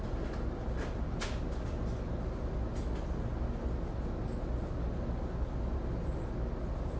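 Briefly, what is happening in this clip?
Car ferry's diesel engines running with a steady low drone as the ship pulls away from the pier, its propellers churning the water astern.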